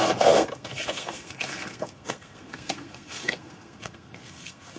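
Sliding-blade paper trimmer cutting cardstock in one quick stroke at the start, followed by faint rustling and light taps of card pieces being handled.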